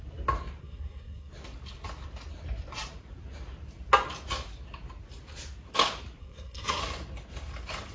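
Spoon scraping and tapping a bowl as crumbly biscuit base is scooped out and dropped into a small cake tin: a few soft, irregular scrapes and taps, the sharpest a little under halfway.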